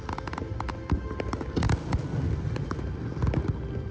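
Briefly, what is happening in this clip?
Fireworks display: a steady run of sharp bangs from bursting shells over a low rumble.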